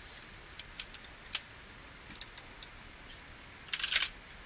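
Computer keyboard and mouse clicks: a few scattered single clicks, then a quick cluster of key presses about four seconds in.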